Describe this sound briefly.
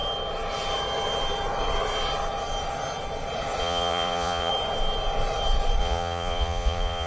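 Aircraft engines running steadily: a held whine of two steady tones over a low rumble, swelling and easing in loudness several times.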